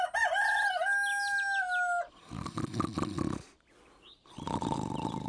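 A rooster crows once, a long call held for about two seconds that drops slightly at the end. It is followed by two long rasping snores from a sleeper.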